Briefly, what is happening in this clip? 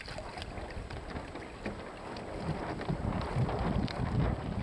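Wind buffeting the microphone, with water splashing and lapping along the hull of an open canoe under sail.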